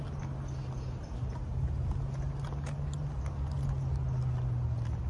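Wind buffeting the microphone as a steady low rumble, with faint scattered footsteps on pavement.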